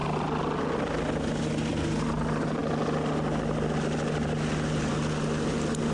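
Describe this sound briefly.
Helicopter hovering close by, its rotor and turbine making a loud, steady drone with a constant low hum.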